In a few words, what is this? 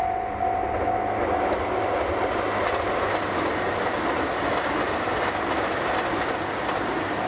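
train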